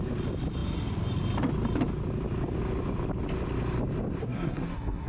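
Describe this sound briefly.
Motorcycle engine running steadily while riding, with road and wind noise over the camera microphone.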